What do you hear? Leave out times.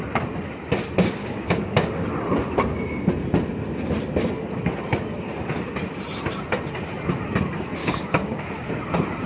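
Train wheels rolling over jointed track, heard from an open gondola car: a steady rumble with irregular clicks and clacks at the rail joints. High wheel squeal rises at times, more so in the later part.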